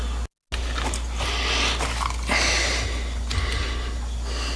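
Soft breathing and quiet handling noise from hands working in ballistic gel, in swells a second or so apart, over a steady low hum. The sound cuts out briefly about half a second in.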